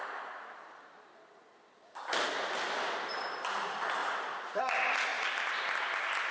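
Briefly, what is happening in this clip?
Table tennis rallies: the ball clicking off the rubber paddles and bouncing on a Cornilleau table in a quick back-and-forth.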